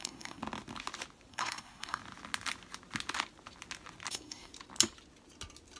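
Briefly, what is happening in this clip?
Wrapping paper crinkling and rustling in irregular bursts as it is folded and creased around a gift box.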